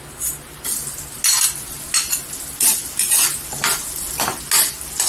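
Metal ladle scraping against a wok as sliced onions and garlic are sautéed in oil: a series of sharp scrapes, roughly two a second, starting about a second in.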